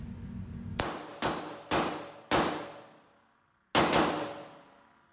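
Suppressed 5.56 mm SIG MCX Virtus short-barrelled rifle with a SureFire SOCOM II Mini suppressor, fired semi-auto: four shots about half a second apart, then one more after a pause of about a second and a half. Each shot is a sharp crack that rings and dies away in the steel-walled range. It is quieter than an unsuppressed shot but still not hearing-safe.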